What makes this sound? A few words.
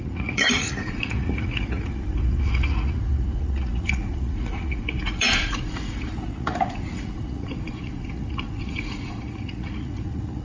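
cutlery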